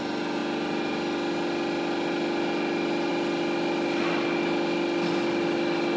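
Hydraulic pump unit of a C-frame high-speed hydraulic press running with a steady hum and a faint high whine while the cylinder drives the ram through its stroke.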